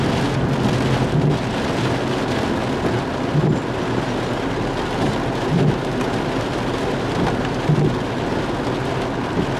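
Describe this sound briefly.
Heavy rain falling on a car's roof and windshield, heard from inside the cabin.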